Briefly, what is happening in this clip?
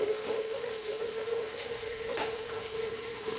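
Water running from a tap into a kitchen sink.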